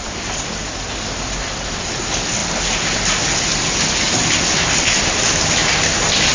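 Heavy rain falling steadily on a tiled yard and roof, growing louder as it is approached, with a few sharper drip ticks in the second half.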